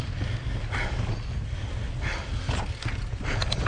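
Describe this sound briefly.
Giant Trance 3 full-suspension mountain bike rolling along a dirt singletrack, heard through a handlebar-mounted action camera: a steady low wind-and-tyre rumble with frequent clicks and rattles from the bike over the rough ground.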